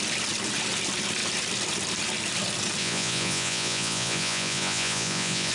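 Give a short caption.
Water pouring from the fill inlet of an Admiral (Whirlpool) belt-drive top-load washer into its tub as the diagnostic self test opens the fill valves.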